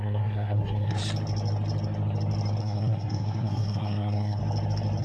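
Steady engine-like drone with an even low hum, with a faint steady high whine above it and a brief hiss about a second in.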